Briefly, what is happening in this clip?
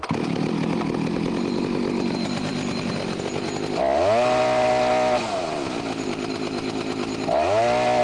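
Two-stroke chainsaw with a 21-inch bar warm-started without choke.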